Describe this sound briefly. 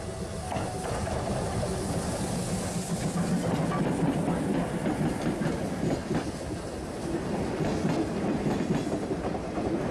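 C58 steam locomotive and its train of 12-series passenger coaches passing close by: the engine working under heavy smoke.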